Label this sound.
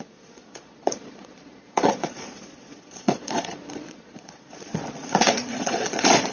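cardboard box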